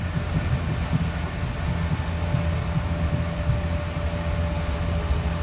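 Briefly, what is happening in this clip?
Inside a Class 465/1 Networker electric train cruising at about 66 mph.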